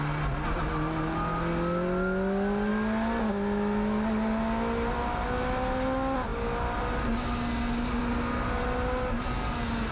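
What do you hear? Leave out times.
Rotrex-supercharged Lotus Exige engine heard from inside the cabin at speed, revving up through the gears with a sharp drop in pitch at each upshift.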